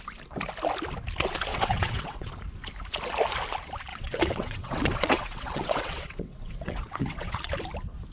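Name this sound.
fish splashing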